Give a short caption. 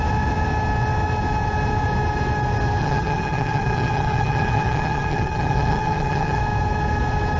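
FPV racing quadcopter's motors and propellers running with a steady high whine, over the rush of wind and prop wash on the onboard microphone.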